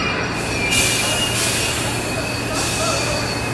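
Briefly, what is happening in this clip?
Heritage passenger carriages rolling along a station platform, their wheels squealing on the rail in a steady high whine over a low rumble.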